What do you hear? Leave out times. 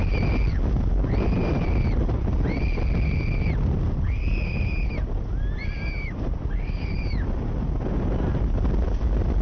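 Boulder Dash, a CCI wooden roller coaster, its train running fast along the wooden track: a loud, steady roar of wheels and wind on the microphone.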